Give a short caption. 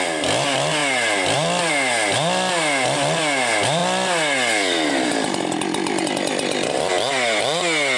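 Husqvarna 385XP two-stroke chainsaw with a modified muffler, running free out of the wood.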